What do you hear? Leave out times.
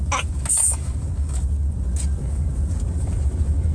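Steady low rumble of a car in motion, heard from inside the cabin.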